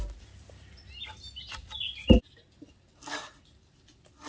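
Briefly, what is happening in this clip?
T-handle hand auger boring into a log.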